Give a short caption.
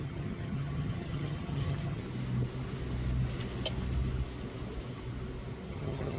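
Outboard motor of a coach boat running steadily, with wind and water noise.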